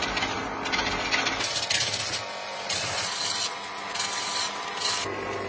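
Turning chisel scraping into a wooden log spinning on a lathe, a steady rasping scrape as the dhol shell is shaped. In the second half the rasping surges in short pulses about twice a second, over a low steady hum.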